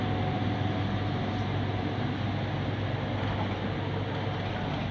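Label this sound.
refrigeration unit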